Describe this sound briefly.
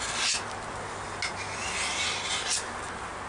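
Steel knife blade being drawn along a sharpening rod to bring up its dull edge: soft rasping strokes, with four sharp ticks spread through them.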